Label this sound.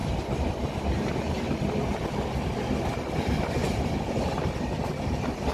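train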